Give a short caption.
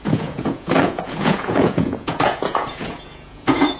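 Irregular knocks, thuds and clatter of wooden furniture and objects being handled and shifted about a small room. There are many short hits in quick clusters.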